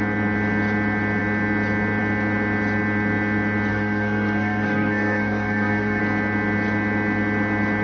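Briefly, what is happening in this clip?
Steady electrical hum with several pitches stacked together, from a hot-air rework station running while it heats a phone board.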